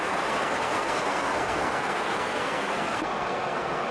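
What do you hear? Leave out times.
Creek in flash flood.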